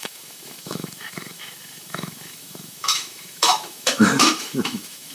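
Domestic tabby cat purring while begging to be fed, in soft uneven pulses. A few louder, sharper sounds come about three to four and a half seconds in.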